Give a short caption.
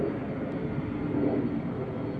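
Boeing 767 freighter's twin General Electric CF6 turbofans running as the jet rolls out along the runway after touchdown.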